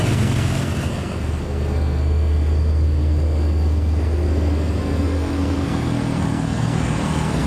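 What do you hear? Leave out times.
Heavy diesel trucks pulling up a steep grade, with a loud, steady low engine drone under load.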